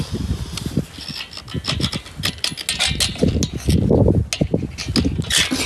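Electric fence gate handles being unhooked and handled: irregular clicks and light metallic rattles over low thumps and rustling.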